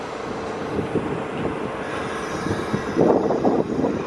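New York City subway train sounds: a steady hum and rumble with a faint high squeal, and a louder burst of rumbling about three seconds in.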